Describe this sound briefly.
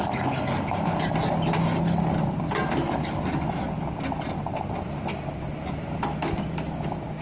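Pickup truck towing a trailer-mounted towable backhoe.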